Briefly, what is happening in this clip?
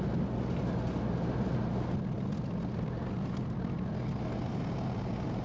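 Steady drone of a semi-truck's diesel engine and road noise inside the cab while driving on the highway.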